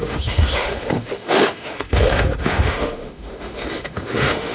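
Rustling and scraping as bicycle crank arms are pulled out of a foam packing insert in a cardboard box, in a run of uneven bursts.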